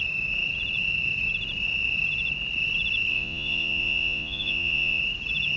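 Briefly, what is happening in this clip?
Wild ambience.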